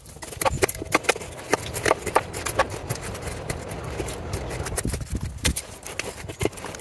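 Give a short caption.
Carving knife slicing shavings off a Christmas-tree branch braced on a chopping block. The strokes come as irregular sharp cuts, some in quick pairs.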